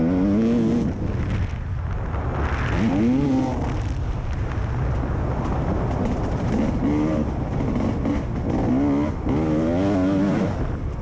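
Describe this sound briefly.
TM 300 two-stroke motocross bike's single-cylinder engine, ridden hard: it revs up in repeated rising sweeps through the gears and drops back between them, under a steady low rumble.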